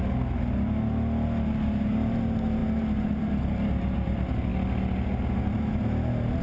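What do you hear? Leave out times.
ATV engine running under way, its pitch rising and falling as the throttle is worked along the trail.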